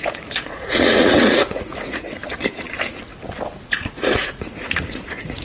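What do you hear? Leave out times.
Close-miked slurping and chewing of thick, chewy jjolmyeon noodles in spicy red-pepper sauce.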